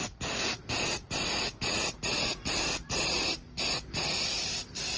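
Aerosol can of gloss clear lacquer spraying in short hissing bursts, about two a second, as a clear coat is laid down.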